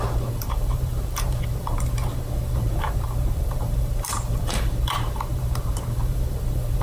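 Scattered light clicks and taps of long acrylic nails and fingertips on a Canon PowerShot G7 X Mark II compact camera's body as it is handled, with a sharper pair of clicks a little past the middle. A steady low hum runs underneath.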